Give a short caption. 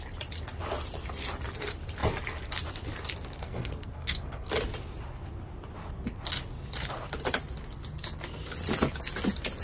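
Ice glaze and icicles on a wooden deck railing being knocked off by hand, cracking, crunching and tinkling as the pieces snap and fall.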